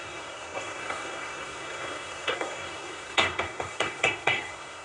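Chicken karahi gravy sizzling in a metal pot as a spoon stirs it, then about six quick, ringing taps of the spoon against the pot near the end.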